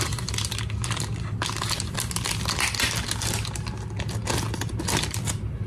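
Clear plastic bag of trading cards being handled and pulled open, crinkling with irregular sharp crackles, the loudest about three seconds in.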